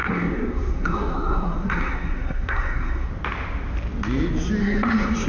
Berlin: Vermessungspunkt Friedel- / Pflügerstraße - Klangvermessung Kreuzkölln ::: 11.05.2013 ::: 03:08
11 May 2013, ~03:00